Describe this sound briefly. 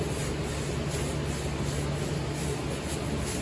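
A steady low hum, with faint, soft, irregular rubbing strokes as the old lacquer finish is worked over with lacquer thinner.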